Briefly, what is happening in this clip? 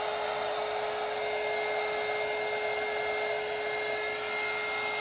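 Handheld craft heat gun running steadily, a fan whir with a constant whine, blowing hot air over wet epoxy resin to spread white alcohol ink into lacy sea-foam waves.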